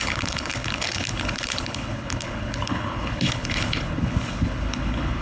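Small plastic parts being handled: a quick run of light clicks and crinkling, then one sharp snap about three seconds in and a few fainter clicks after it.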